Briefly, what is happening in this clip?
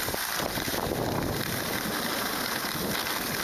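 Skis hissing and scraping over packed snow while wind buffets the microphone of a body-worn camera during a downhill run. The sound is a loud, steady rushing noise with an uneven low rumble.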